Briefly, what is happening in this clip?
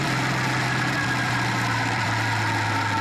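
Quad bike (ATV) engine running on the road. Its pitch holds fairly steady.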